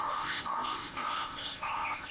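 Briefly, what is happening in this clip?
Birds calling.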